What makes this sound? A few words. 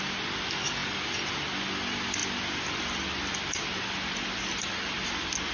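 flashlight handling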